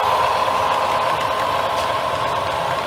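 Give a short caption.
HO-scale model train running past, the locomotive's steady engine hum fading as it moves away while the loaded log cars roll by on the track.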